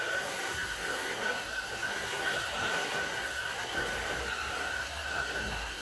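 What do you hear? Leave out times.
Cordless stick vacuum cleaner running steadily over a tile floor, its motor giving a constant high whine.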